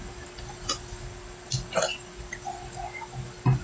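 A utensil stirring a thick rice-flour batter in a plastic bowl: a few faint separate clicks and taps against the bowl, the loudest near the end.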